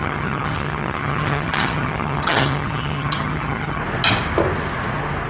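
A few sharp clicks and knocks from handling work at a sewing machine, the loudest about two and a half seconds in, over a steady background hiss.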